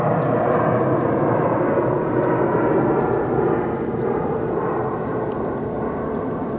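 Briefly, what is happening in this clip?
Twin-engine jet airliner flying overhead: a steady rushing jet-engine noise that slowly fades.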